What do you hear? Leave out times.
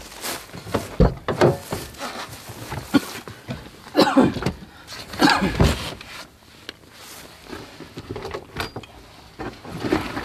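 Gear being handled: footsteps, rustling and rummaging with sharp clicks and knocks.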